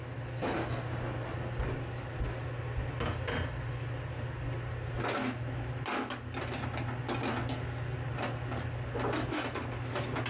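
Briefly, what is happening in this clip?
Kitchen clatter: scattered clinks and knocks of dishes and utensils being handled, at irregular intervals over a steady low hum.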